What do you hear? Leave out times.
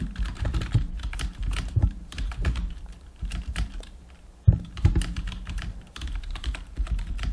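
Typing on a computer keyboard.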